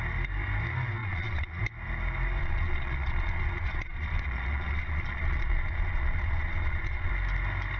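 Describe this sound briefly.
Polaris RZR Turbo side-by-side running hard on the move, its turbocharged twin-cylinder engine rising and falling in pitch as the throttle is worked, with a couple of brief lifts off the throttle.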